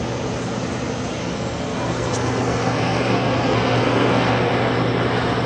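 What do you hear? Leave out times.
Handheld gas torch burning with a steady flame hiss, melting seam wax into the joints between the slate pieces of a pool table.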